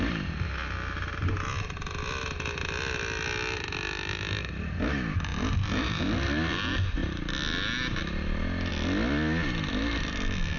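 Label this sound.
dirt bike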